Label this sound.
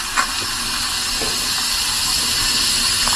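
compressed air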